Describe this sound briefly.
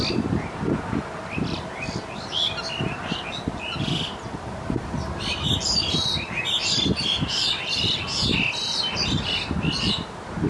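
A flock of common coots calling: many short, high-pitched chirping calls overlapping, thickest in two spells, over a scatter of low, dull knocks.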